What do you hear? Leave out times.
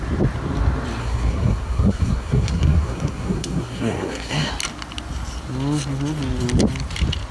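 A screen spline roller and hands pressing rubber spline into the aluminium channel of a pool-enclosure frame, making scattered clicks and rubbing.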